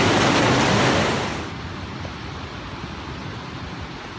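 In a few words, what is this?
river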